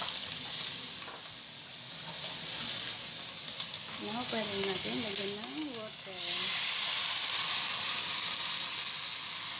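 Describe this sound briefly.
Beef pieces sizzling as they sear in a hot pot.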